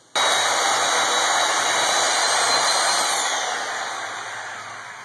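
Handheld electric saw cutting into the steel shell of a scroll compressor, starting abruptly about half a second in. After about three seconds the motor is let go and winds down, its pitch sliding lower as the sound fades away.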